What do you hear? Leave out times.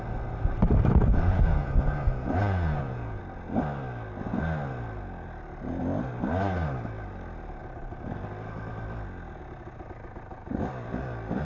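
Kawasaki dirt bike engine revved in repeated short bursts, the pitch dropping away after each one.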